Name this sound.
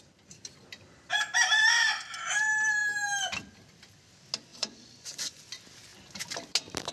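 rooster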